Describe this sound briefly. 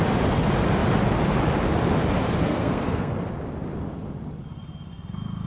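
Wind rushing over the microphone of a moving KTM Duke motorcycle, with road and engine noise underneath.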